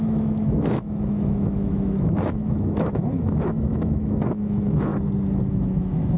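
Honda CB500 motorcycle's parallel-twin engine running at a steady, even note while riding, its pitch dipping slightly about a second in. Wind rushes over the microphone, with several short sharp buffets.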